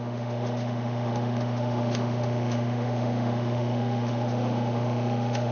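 Key-cutting machine's electric motor running with a steady hum, with a few faint clicks from keys and the lock cylinder being handled.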